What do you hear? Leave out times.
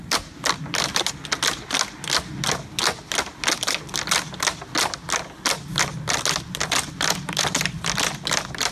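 A group of tap dancers' tap shoes striking wooden boards laid on a sidewalk, dancing the Shim Sham together.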